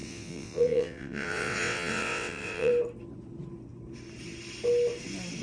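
A hospital bedside monitor beeping, a short single-pitched beep about every two seconds, over a woman in labour breathing slowly with long, hissing breaths.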